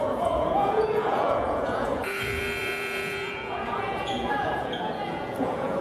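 Gym scoreboard buzzer sounding once, a steady tone lasting just over a second about two seconds in, calling the teams back from their benches onto the court. Crowd chatter echoes in the gym throughout.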